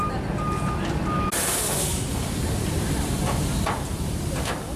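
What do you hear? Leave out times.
Background chatter of a crowd walking to board a boat, with footsteps and knocks on the pier and gangway over a steady low rumble.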